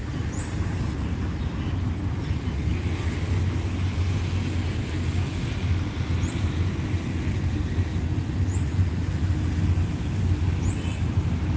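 Steady low rumble of distant road traffic, with four faint, short high chirps spread through it.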